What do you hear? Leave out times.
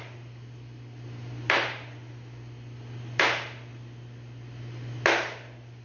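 Large butcher's knife chopping through raw chicken pieces on a cutting board.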